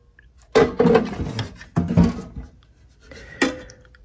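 Car engine computers in metal mounting brackets being picked up and set down in a toolbox drawer: a handful of sharp knocks and clatters with a short metallic ring, the first about three-quarters of a second in and the last near the end.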